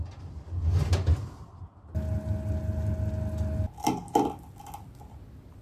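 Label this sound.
baking tray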